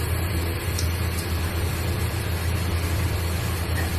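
Steady low hum with an even hiss over it: kitchen background noise, unchanged throughout.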